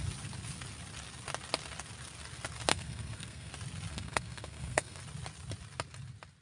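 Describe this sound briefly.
Rain falling at a forest camp.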